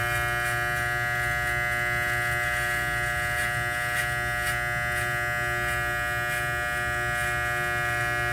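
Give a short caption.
Electric T-blade hair trimmer running with a steady buzz as it edges the hairline.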